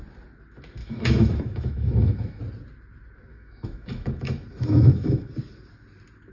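White louvered bifold closet doors being folded and moved: two rattling, clattering bursts with clicks, each about a second and a half long, starting about three seconds apart.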